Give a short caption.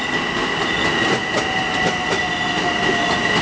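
Long Island Rail Road commuter trains running past, their wheels clacking with many sharp clicks over rumbling track noise.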